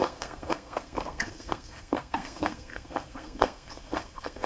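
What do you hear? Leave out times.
Close-miked eating sounds of a person chewing broccoli, with a rapid run of small crisp crunches.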